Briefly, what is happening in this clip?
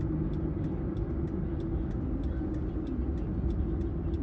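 A car's engine and tyre noise heard from inside the cabin while driving steadily on a city road: a constant low rumble with a steady droning hum.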